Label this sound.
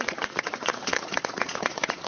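applause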